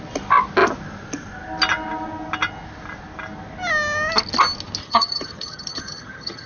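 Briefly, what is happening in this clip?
Rooster pecking food from a steel plate on a tiled floor: faint, scattered taps on the metal, several leaving a short ringing tone.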